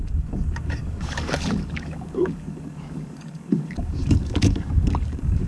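Water sloshing against a kayak hull with wind buffeting the microphone, and a few short splashes from a hooked kingfish thrashing at the surface, strongest about a second in and again around four and a half seconds in.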